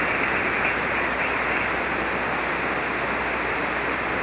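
Shortwave SSB receiver hiss: steady band noise heard through the radio's narrow voice filter, with nothing above about 3 kHz, while the channel is open and no one is talking. It starts abruptly as the other station stops speaking.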